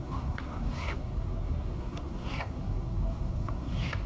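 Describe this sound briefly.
Kitchen knife slicing through a log of soft cookie dough and tapping the cutting board.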